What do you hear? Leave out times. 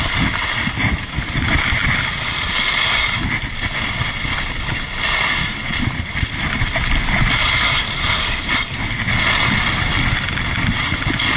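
Skis sliding and scraping over packed groomed snow, a hiss that swells again and again with the turns, mixed with wind rushing over the microphone.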